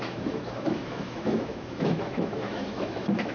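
Cardboard packages being handled at a counter: several dull knocks and thumps. The loudest come a little past one and a half seconds in and about three seconds in.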